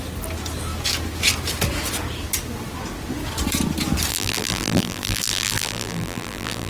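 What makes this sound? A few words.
dog claws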